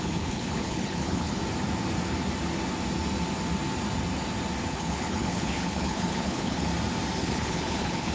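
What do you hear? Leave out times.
Aircraft tow tractor's engine running steadily as it drives, with road noise.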